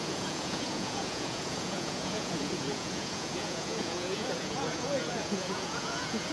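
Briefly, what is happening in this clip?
A loud, steady rushing noise with no rhythm or breaks, like running water or a dense chorus of night insects.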